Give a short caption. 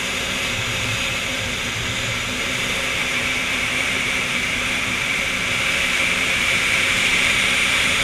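30-foot New Zealand-style jet boat running at speed.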